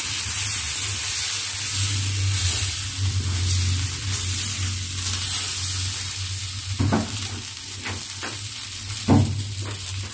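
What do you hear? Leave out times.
Rice-flour and bottle-gourd batter for lau chakli sizzling on a hot, oiled tawa as it is poured and spread with a ladle.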